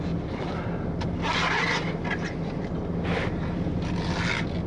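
Tow truck engine running at low speed as the truck slowly reverses, a steady low hum. A few short scraping sounds come through, the strongest about one and a half seconds in and others near three and a half and four and a half seconds.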